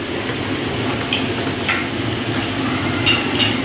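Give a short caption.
Plates and bowls clinking and knocking now and then against each other and the tile floor as people eat, over a steady background hum.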